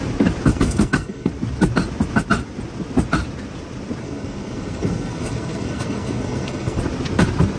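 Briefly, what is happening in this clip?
Blows of a big hammer on a wooden block held against the crumpled sheet-steel rear quarter panel of a Nissan 240SX (S14), knocking out the dent.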